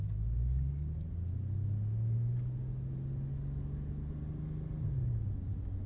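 Porsche 911 Turbo S twin-turbo flat-six engine running at low speed, heard from inside the cabin. Its note dips near the start, rises about a half to one and a half seconds in and holds, then drops about five seconds in.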